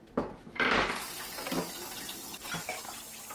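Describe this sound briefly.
Dishes being washed by hand in a kitchen sink: plates, glasses and utensils clinking and knocking against each other and the sink.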